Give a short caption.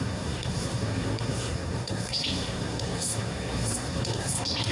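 A small folding knife's blade stroked along a polished steel shock-absorber shaft used as a honing steel, honing the edge to a fine finish.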